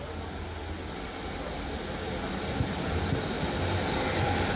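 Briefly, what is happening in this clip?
GWR Class 150 Sprinter diesel multiple unit running into the platform, its underfloor diesel engine hum growing steadily louder as it draws near.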